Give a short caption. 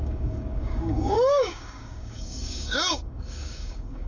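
Low, steady rumble of a vehicle cabin.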